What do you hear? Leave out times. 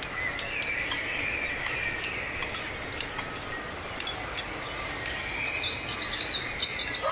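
Open-field countryside ambience: insects chirring in a steady, rapid high pulse, with birds calling now and then.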